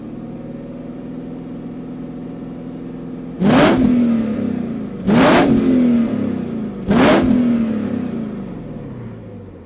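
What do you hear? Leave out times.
BMW M62B44TU 4.4-litre V8 on its stock exhaust, heard at the tailpipe: the revs rise gently and hold.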